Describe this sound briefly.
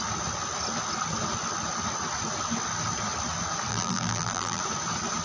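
Steady rush of water flowing through a small stone-lined drainage ditch, with a constant high insect drone over it.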